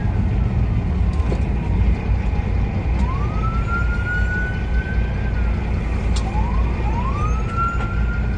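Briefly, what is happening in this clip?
Kenworth W900 semi truck's diesel engine running with a steady low rumble as it rolls slowly toward a toll booth.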